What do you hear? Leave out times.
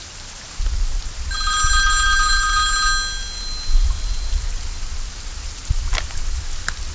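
Mobile phone ringing for an incoming call.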